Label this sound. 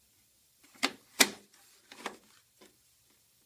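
plastic filter parts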